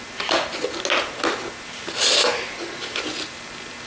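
A plastic tub handled on a countertop: three light clicks and knocks in the first second and a half, then a short scraping rub a little after the middle as the tub is moved and lifted.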